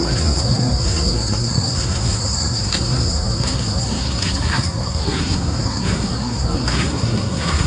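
Insects chirring steadily at a high pitch over a low rumble, with a few faint clicks and two short faint chirps about halfway through.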